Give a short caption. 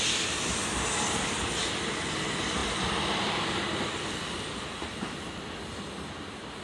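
E6 series Komachi shinkansen pulling out of the station and gathering speed past the platform: a steady running noise that builds.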